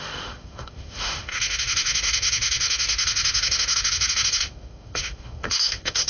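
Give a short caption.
Alcohol blender marker scrubbed back and forth over a pencil colour swatch on paper.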